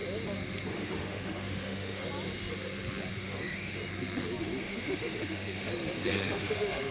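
Small electric RC helicopter (Align T-Rex 450) flying nearby: a steady rotor hum with a higher motor whine, under people talking in the background.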